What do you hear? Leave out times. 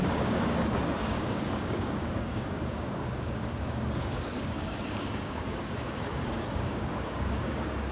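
Ocean surf washing in among shoreline boulders.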